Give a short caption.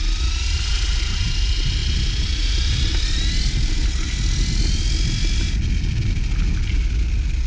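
Electric drivetrain of a Losi Baja Rey RC truck whining, rising in pitch as the truck speeds up, easing.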